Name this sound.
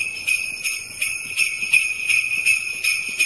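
sleigh bells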